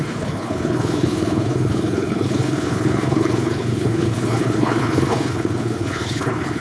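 An engine running steadily, a little louder in the middle.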